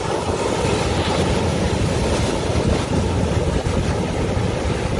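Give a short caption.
Ocean surf breaking and washing over lava rock ledges: a continuous rush that swells and eases as waves come in, with wind buffeting the microphone.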